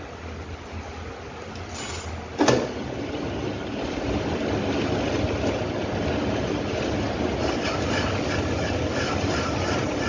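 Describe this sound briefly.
Metal lathe.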